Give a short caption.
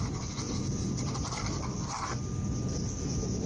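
Fan brush scrubbing and dabbing white oil paint onto a small stretched canvas, a continuous, uneven scratchy rumble as the bristles work the canvas surface.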